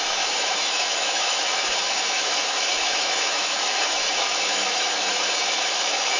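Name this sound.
washing machine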